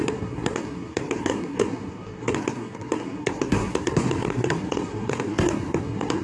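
Aerial fireworks display: rapid, irregular cracks and pops, several a second, with a few deeper thuds among them. The crackling stops shortly before the end.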